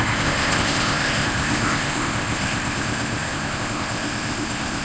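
Steady hiss of outdoor background noise with a faint high steady tone, and one short sharp click just after the start.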